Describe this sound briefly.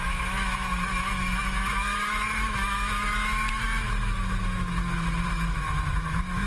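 KZ2 kart's 125cc two-stroke engine at racing speed, heard from on board; its pitch climbs and drops sharply again and again as the kart accelerates, shifts and slows for corners.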